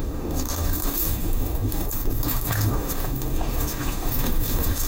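Thin stream of water running from the plastic spigot of a 5-gallon stacker water container into a stainless steel sink, splashing irregularly over hands being washed under it. The splashing starts about half a second in.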